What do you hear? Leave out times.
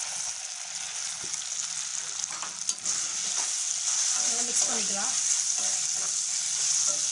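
Idli cubes frying in spiced oil in a steel kadai, sizzling steadily, while a steel ladle scrapes and clicks against the pan as they are stirred in.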